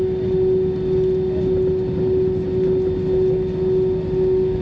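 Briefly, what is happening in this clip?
Cabin noise inside an Airbus A320 taxiing onto the runway at low thrust.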